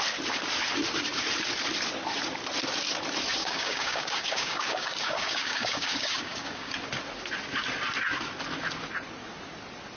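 Wet clay mud squelching and slapping as it is trodden underfoot and smoothed by hand: a dense run of wet clicks and splats that thins out, ending in one louder splat before it dies away to near silence near the end.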